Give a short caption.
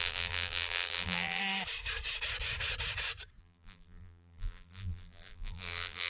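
Rapid, rasping strokes of a hand sickle sawing through a sheep's fleece during shearing, in two long stretches with a short pause between them.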